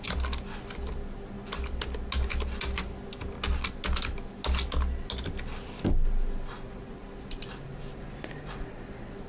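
Typing on a computer keyboard: a quick, irregular run of quiet key clicks as a bookmark name is typed, with one louder click about six seconds in.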